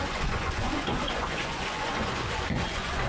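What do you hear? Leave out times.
Waterfall water splashing steadily over rock.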